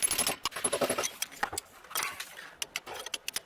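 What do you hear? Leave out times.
A wrench ratchets on the bearing-cap bolts of a 1948 Chevrolet torque-tube U-joint.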